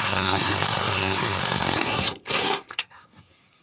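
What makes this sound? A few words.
cordless ratchet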